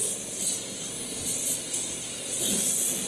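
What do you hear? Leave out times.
Handheld corona treater (plasma wand) running: a steady high-pitched hiss from the corona discharge at its wire electrode, rising and falling in level as it is swept back and forth. This is the surface-activation step that readies the PDMS chip and glass slide for bonding.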